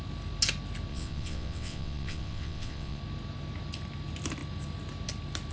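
Close-up chewing and mouth sounds of a person eating rice and fried chicken by hand: scattered wet clicks and smacks, the loudest about half a second in and around four and a half seconds in, over a steady low hum.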